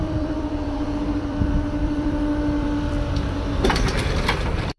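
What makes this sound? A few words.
level crossing barrier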